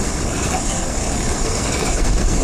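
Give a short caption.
Polar-bear art car rolling slowly closer over concrete.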